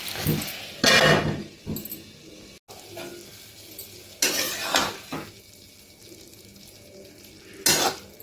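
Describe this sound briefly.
Okra, tomato and onion sizzling as they fry in a wok while a spatula stirs them.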